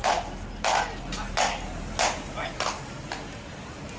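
Metal-shod hooves of a cavalry horse striking the stone floor of its sentry box: about six sharp, ringing clops, roughly one every half second, stopping a little after three seconds in. The horse is shifting and stepping restlessly in place.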